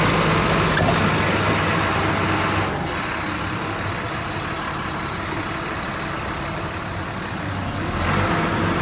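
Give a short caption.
International 4300 bucket truck's diesel engine idling steadily.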